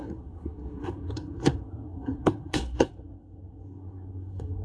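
A hand-squeezed plastic rivet tool clicking as it sets a plastic push rivet. A run of sharp clicks starts about a second in, the three loudest coming over the next two seconds. A steady low hum sounds underneath.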